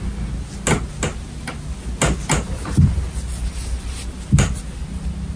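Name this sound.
knitting needles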